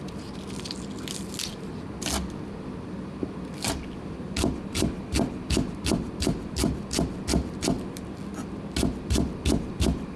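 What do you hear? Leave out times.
Kitchen knife slicing the white of a Japanese leek into fine shreds on a plastic cutting board.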